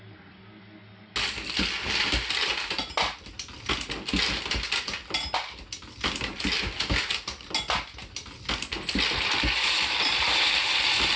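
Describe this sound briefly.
Copper-jacketed bullets clattering and clinking against one another in a 3D-printed bullet feeder bowl as its rotating collator plate churns them.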